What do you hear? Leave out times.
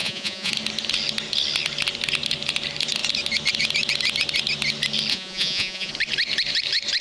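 Swiftlet calls: a dense, continuous chatter of rapid high chirps, with a faint low steady hum beneath. This is a swiftlet-house lure track, the kind played through speakers to draw swiftlets in to roost and nest.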